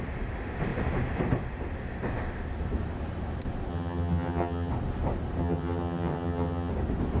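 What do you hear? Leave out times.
Diesel railcar running at speed, heard from inside the carriage: a steady running noise of wheels on rails.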